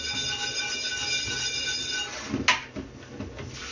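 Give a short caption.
Cast iron pan being scrubbed with a stainless steel brush in a stainless-steel sink, continuous rasping strokes that work off old seasoning loosened by a lye bath.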